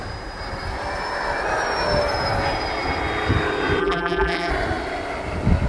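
Twin 80 mm electric ducted fans of a radio-controlled Freewing A-10 Warthog jet whining past in a flyby. The high whine climbs slightly and then slides down in pitch as the jet passes. Wind buffets the microphone near the end.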